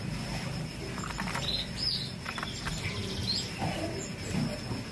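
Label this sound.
canary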